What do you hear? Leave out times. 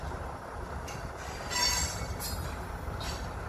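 Steel wheels of freight tank cars squealing against the rails as the train rolls away: several short, sharp, high-pitched squeals.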